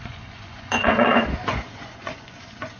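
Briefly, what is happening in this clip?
Spatula stirring and scraping a thick bean paste in a frying pan, with faint sizzling and scattered light taps against the pan.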